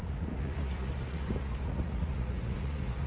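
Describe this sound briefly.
Wind buffeting the microphone over the steady low noise of a motorcycle under way.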